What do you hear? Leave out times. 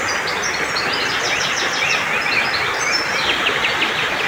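Many songbirds chirping and singing over the steady rush of river water flowing past a pebble bank.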